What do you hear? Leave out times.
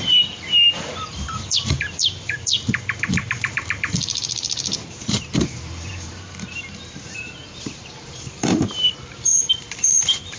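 Small birds chirping and trilling repeatedly, mixed with several sharp knocks of a large knife chopping through peeled fruit onto a wooden board.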